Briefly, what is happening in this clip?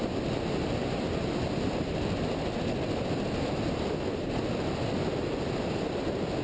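Helicopter in flight, a steady, dense rumble of rotor and engine noise picked up by a camera mounted on the aircraft as it lifts off and climbs.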